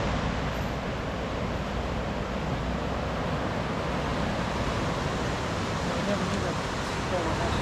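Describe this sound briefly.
Ocean surf washing in over a lava-rock shore as a steady rush, with wind on the microphone.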